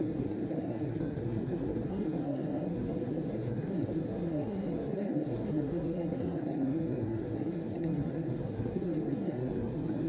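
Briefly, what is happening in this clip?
Steady airliner cabin noise of the engines and rushing air, heard from inside the cabin during the descent to land.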